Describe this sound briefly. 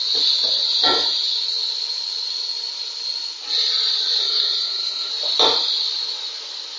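Chopped greens sizzling in oil in an aluminium pot as they are stirred with a wooden spoon.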